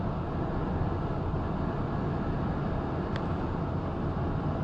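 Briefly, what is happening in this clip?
Steady drone of a semi truck's diesel engine and tyres at highway speed, heard from inside the cab.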